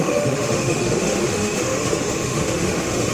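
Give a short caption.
A few knocks and clicks as the glass bowl and blender jar are handled.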